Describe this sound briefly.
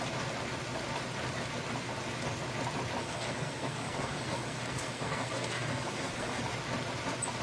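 Steady rain falling through woodland, an even hiss, over a steady low hum.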